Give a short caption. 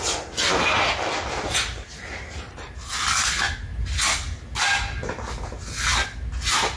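Small steel trowel scraping cement-based repair mortar into nail divots in a concrete floor and smoothing it flat.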